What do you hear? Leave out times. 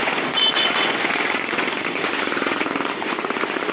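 Many small motorcycle and scooter engines running and revving together as a column of bikes rides past, a dense rattling mix of exhausts.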